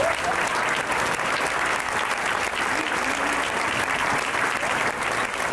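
A roomful of people applauding steadily, with one pair of hands clapping close by.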